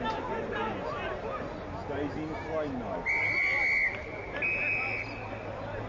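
Spectators chattering and calling out, with a whistle blown in two steady blasts past the middle: the first, and loudest, lasts under a second, then comes a shorter, slightly higher one.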